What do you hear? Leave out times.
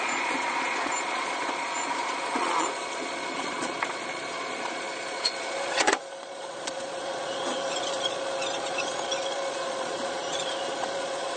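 A KiHa 185 diesel railcar's cab sound played back sped up: a high, pitched-up engine note with a rapid stream of clicks from the wheels running over the rails.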